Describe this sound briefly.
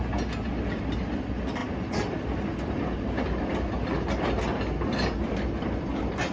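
Komatsu PC120-6 excavator's diesel engine running with a steady low rumble, over a continual irregular metallic clatter of clanks and clicks.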